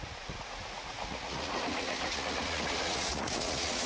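Electric commuter train of the Tokyo Metro Chiyoda Line running past close by. Its wheels knock over the rail joints, and it grows louder from about one and a half seconds in as the cars draw alongside.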